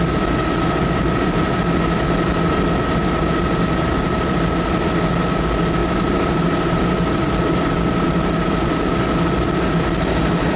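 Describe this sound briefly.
Helicopter in flight, heard inside the cabin: a loud, steady drone of engine and rotor with a thin high whine held at an even pitch.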